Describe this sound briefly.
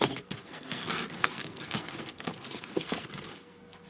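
Cardboard box and plastic packaging rustling and crinkling as a car amplifier is handled and lifted out.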